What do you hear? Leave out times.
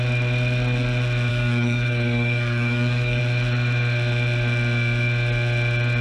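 RC airplane's motor and propeller running at a steady, even pitch, heard from the airframe.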